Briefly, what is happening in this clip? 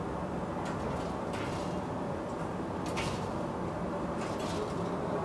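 Bakery machinery running with a steady low rumble.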